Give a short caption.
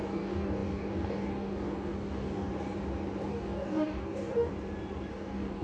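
Inside a moving Palembang LRT light-rail car, built by INKA.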